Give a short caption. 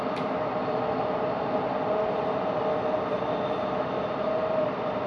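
Shinbundang Line subway train running at speed through a tunnel, heard from inside the passenger car: a steady rush and rumble of wheels on rail with a held hum over it.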